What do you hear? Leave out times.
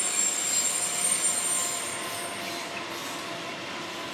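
A freight train of tank wagons hauled by an electric locomotive passing.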